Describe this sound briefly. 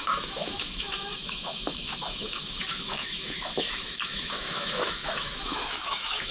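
Metal utensils clinking and scraping against pots and dishes.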